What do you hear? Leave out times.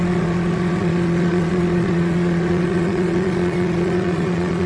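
Machinery of a plantain chip production line running: a steady, loud mechanical hum with a constant low drone and a higher tone over a noisy rush.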